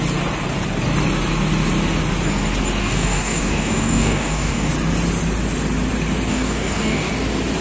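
Diesel engine of a Volvo FM12 heavy tractor unit running steadily under load as it pulls a transformer-laden low-bed trailer away, with road traffic around it. The sound drops out briefly near the end.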